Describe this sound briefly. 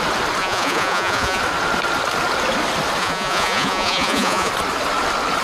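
Steady rush of flowing water.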